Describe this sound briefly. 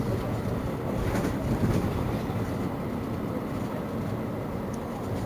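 Mercedes-Benz Citaro C2 city bus idling at a stop.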